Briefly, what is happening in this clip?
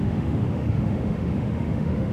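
Combine harvester running: a steady low drone of its engine and threshing machinery.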